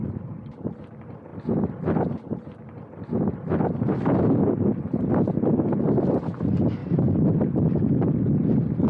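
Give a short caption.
Loaded touring bicycle rolling over a rough gravel track: tyres crunching on loose stones and the bike and its bags rattling and knocking irregularly, with wind buffeting the microphone.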